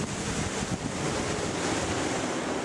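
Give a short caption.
Bass boat running along the river: a steady outboard motor hum under heavy wind noise on the microphone and water rushing past the hull.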